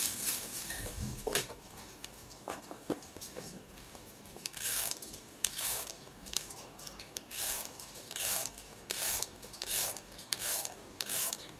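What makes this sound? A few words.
vegetable peeler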